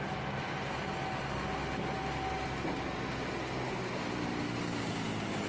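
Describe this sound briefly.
Scania tractor-trailer's diesel engine running as the truck drives past, a steady low rumble with road noise.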